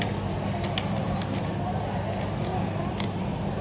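Hubbub of indistinct children's and adults' voices echoing in a large indoor hall over a steady low hum, with a few sharp knocks, the loudest near the end.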